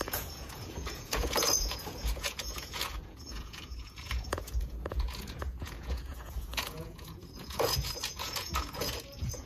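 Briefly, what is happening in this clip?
Kittens playing with a plastic ball-track toy in a wire crate: irregular light clicks and rattles of plastic.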